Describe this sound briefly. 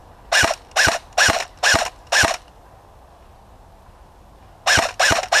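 An airsoft rifle fired as single shots, nine sharp cracks in all.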